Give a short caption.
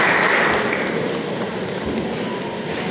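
Audience applauding in a large hall.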